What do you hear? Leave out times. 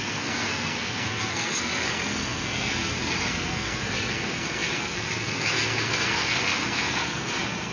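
Steady road traffic close by: motor scooters, cars and trucks passing, engines and tyre noise.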